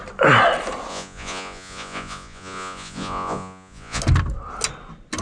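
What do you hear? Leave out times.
A pneumatic framing nailer and its air hose being picked up and handled on an OSB roof deck, giving scattered knocks and clatter.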